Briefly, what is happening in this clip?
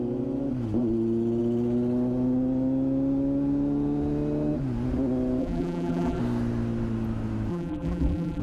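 Kawasaki Z900's inline-four engine running under way, its pitch climbing slowly under throttle and dropping sharply several times at gear changes.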